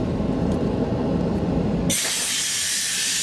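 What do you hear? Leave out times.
Compressed air blowing out the inside of an opened mouse.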